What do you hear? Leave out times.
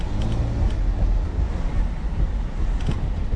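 Car driving, heard from inside the cabin as a steady low road and engine rumble.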